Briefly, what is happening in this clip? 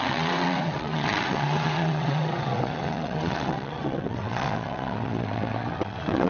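Off-road race car's engine revving up and down in steps as it labours on a boulder climb.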